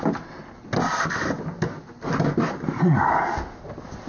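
Handling noise from a fiberglass model-airplane fuselage being lifted and turned: rustling and scraping with a few sharp knocks.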